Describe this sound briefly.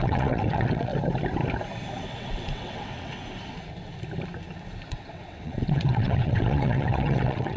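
Underwater scuba breathing.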